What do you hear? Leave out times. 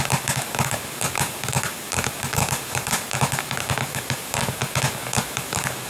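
Long natural fingernails tapping fast but gently on the hard plastic lid of an eyeshadow palette.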